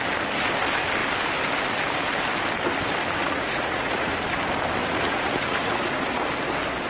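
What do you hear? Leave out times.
Chicken pieces deep-frying in hot oil: a steady, dense sizzle.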